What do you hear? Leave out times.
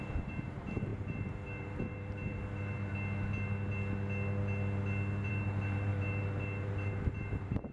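Approaching diesel freight locomotive.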